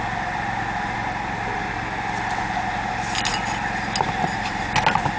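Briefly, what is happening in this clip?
A handful of separate sharp metal clicks and knocks from handling the crank and handwheel of a Willcox & Gibbs hand-crank sewing machine.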